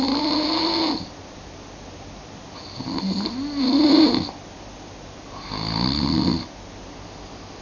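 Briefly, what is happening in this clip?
Snoring in a slow, regular rhythm.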